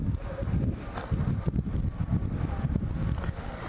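Bajaj Platina 100 motorcycle's small single-cylinder four-stroke engine running as it rides downhill, with wind rushing over the microphone.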